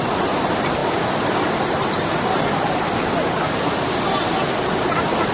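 Steady rushing of a fast mountain stream and waterfall over rocks.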